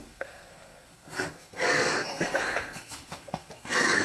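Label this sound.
breathing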